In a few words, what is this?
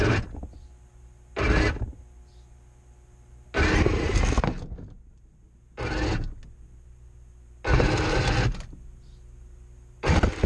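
RC tank motor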